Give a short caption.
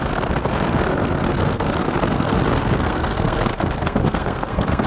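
Steady wind rush on the microphone of an open WWII jeep while it drives, with the jeep's engine and road noise underneath.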